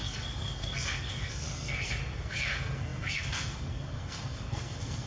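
Outdoor animal calls: a rapid, high pulsing trill that stops about a second in, then a few short, high-pitched chirps or squeaks, over a steady low rumble.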